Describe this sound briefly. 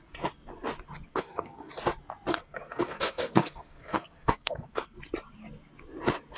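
Close-miked crunching and chewing of crushed, powdery frozen ice coated in matcha powder: a rapid, irregular run of crisp crunches with bursts of denser chewing.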